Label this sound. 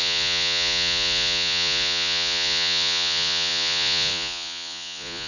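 power drill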